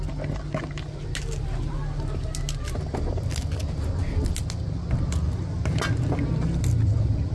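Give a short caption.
Fresh cauliflower being broken apart by hand over a metal tray: scattered crisp snaps and clicks as florets are pulled off and pieces drop onto the tray.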